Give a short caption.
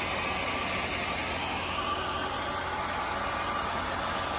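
Mahindra 475 DI tractor's diesel engine running steadily as it drives a paddy thresher, with the thresher's drum churning through rice sheaves as they are fed in. The result is a continuous mechanical drone.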